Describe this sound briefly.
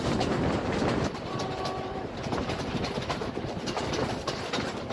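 Express train rolling past.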